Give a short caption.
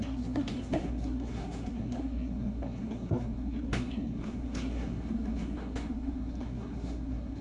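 Guava juice pouring from a carton into a stainless steel cocktail shaker.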